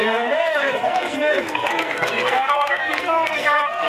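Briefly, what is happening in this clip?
Crowd of spectators shouting and cheering on runners in a cross country race, many voices overlapping without pause.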